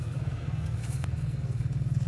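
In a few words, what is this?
engine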